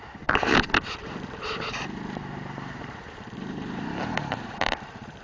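ATV engine revving and labouring as the quad churns through a deep, water-filled mud rut, its pitch rising and falling. Several short, loud bursts of noise cut in over it, the loudest about half a second in.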